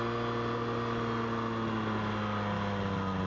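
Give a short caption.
Light aircraft's piston engine and propeller running with the engine speed changing.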